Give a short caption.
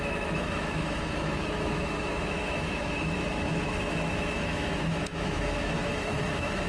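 Narrow-gauge steam locomotive approaching from a distance.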